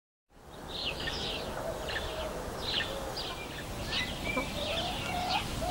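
Hens clucking with short rising calls, while small birds chirp and twitter in the background; the sound starts after a moment of silence.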